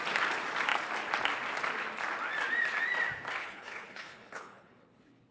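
Audience applauding: many hands clapping together, with a short rising-and-falling high call from someone in the crowd about two and a half seconds in. The clapping dies away about four and a half seconds in.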